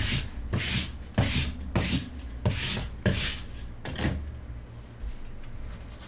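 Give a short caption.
Gloved hands handling trading cards and plastic card holders on a table: a quick run of rubbing, scraping and light knocks, a lull.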